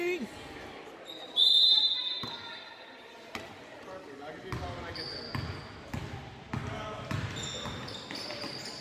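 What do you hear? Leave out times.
Basketball game in a gym: a ball bouncing on the hardwood floor and voices calling out around the court.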